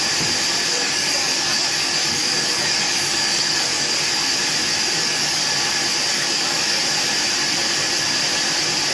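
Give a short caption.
Large wheel bandsaw for cutting logs, running steadily: an even, high-pitched whine and hiss that does not change.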